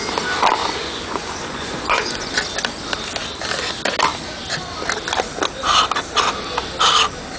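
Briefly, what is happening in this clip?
Clicks and light rattles of camera accessories being handled and fitted.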